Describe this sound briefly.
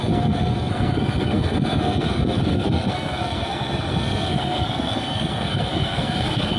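Kubota farm tractor's diesel engine running steadily as it pulls a rotary tiller through paddy mud.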